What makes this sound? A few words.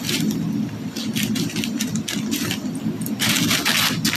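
plastic bag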